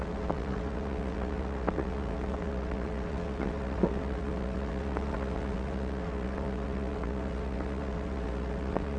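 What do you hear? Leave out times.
Steady low hum with several overtones over faint hiss, the background noise of an old film soundtrack.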